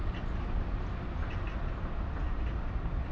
Soundscapes > Urban
City of Ghent 2
Soundscape of the city of Ghent. December 2025. Recorded with Stogie microphones in a Zoom F3.
ambiance, belgium, city, gent